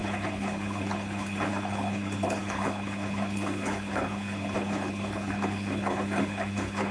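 Daewoo DWD-FT1013 front-loading washing machine washing: water sloshing and clothes tumbling in the turning drum, with irregular soft splashes and knocks over a steady low hum.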